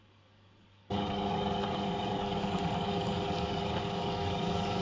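Bench drill press running steadily as its twist bit bores into a wooden block, with a steady motor hum and whine; it comes in abruptly about a second in after faint room tone.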